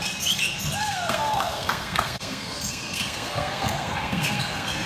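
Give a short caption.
Indoor basketball game sounds: a ball bouncing on the hardwood court, short high shoe squeaks and scattered voices, echoing in a large gym.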